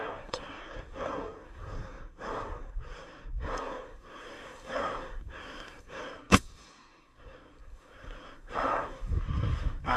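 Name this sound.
breathing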